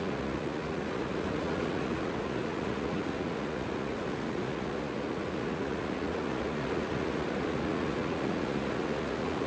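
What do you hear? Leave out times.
Strong rain falling steadily on a metal roof, heard from inside underneath it as a dense, even rush with no breaks.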